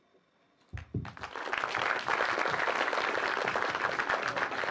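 Audience applause: after about a second of quiet, many people start clapping and it quickly builds to steady, dense clapping.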